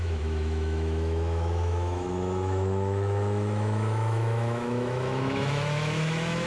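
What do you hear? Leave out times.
Mitsubishi Lancer Evolution X's turbocharged four-cylinder running under load on a chassis dyno.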